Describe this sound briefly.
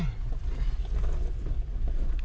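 Jeep Wrangler Rubicon heard from inside the cabin, a steady low rumble of engine and drivetrain as it crawls down a rocky slope in crawl mode with no throttle or braking.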